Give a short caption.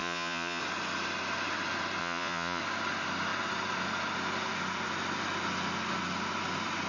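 Belarus MTZ 1221.2 tractor's six-cylinder diesel engine running steadily while pulling a reversible plough through the soil.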